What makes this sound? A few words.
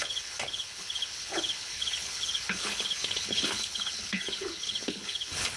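insects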